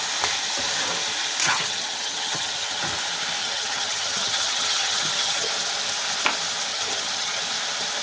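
Duck meat and onions sizzling steadily in hot oil in an iron kadai, with a steel spoon stirring and clicking against the pan a few times.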